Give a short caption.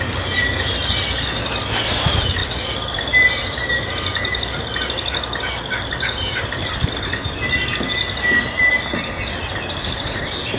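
Songbirds chirping, many short high chirps repeating throughout.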